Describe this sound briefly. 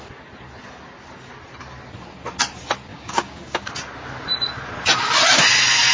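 Dishes and kitchen utensils being handled and set in place: clinks, clatter and several sharp knocks, over a low steady hum.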